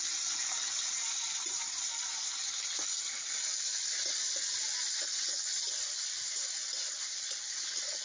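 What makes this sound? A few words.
frying food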